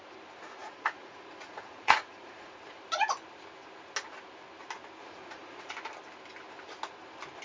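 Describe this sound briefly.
Packaging being handled: scattered small clicks and crinkles of plastic wrap and a cardboard box.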